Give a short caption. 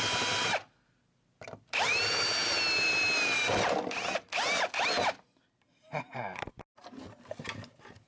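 Power drill with a 1/8-inch bit drilling out rivets in a plastic battery box.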